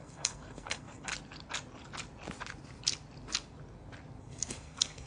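Mouth sounds of someone chewing a mouthful of instant ramen noodles: quiet, moist clicks about twice a second.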